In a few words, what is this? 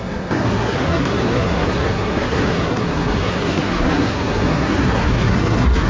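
ocean surf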